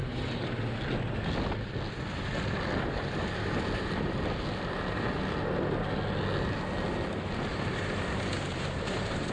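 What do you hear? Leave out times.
Snowmobile engine running under way, with wind buffeting the microphone.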